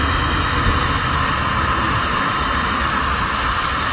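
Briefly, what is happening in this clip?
Inexpensive two-temperature Harbor Freight heat gun running steadily, its fan blowing with a constant hiss, with a low rumble underneath.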